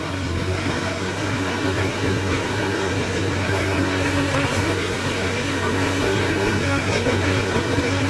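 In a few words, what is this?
dishwasher pump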